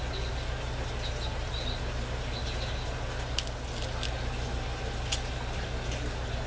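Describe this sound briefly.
Steady outdoor background of low hum and even hiss.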